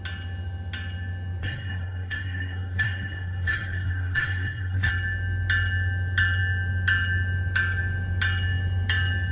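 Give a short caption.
MBTA commuter rail train arriving.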